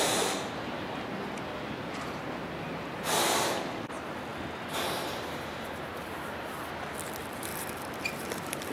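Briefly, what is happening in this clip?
Steady rushing noise of wind and choppy river water.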